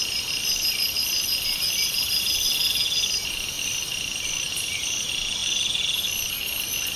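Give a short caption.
Crickets chirping in a steady night chorus: a continuous high trill.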